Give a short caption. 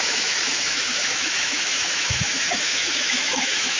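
Steady rushing of flowing water, with a few faint crackles as soft, crumbly vein rock is broken apart by hand.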